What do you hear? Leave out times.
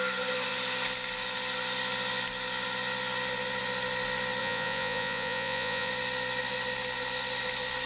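Hurco VMX42i CNC vertical machining center milling a metal part.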